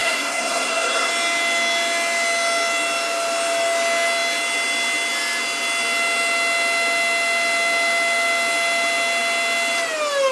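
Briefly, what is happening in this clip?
Router table running steadily with a 1/8 inch roundover bit as a poplar slat is fed along the fence to round its edges.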